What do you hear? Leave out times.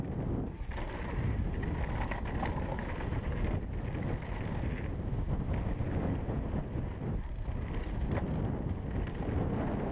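GT Fury downhill mountain bike ridden fast down a dirt and gravel track, heard from a camera on the rider: a steady rumble of tyres over dirt and stones, with wind on the microphone.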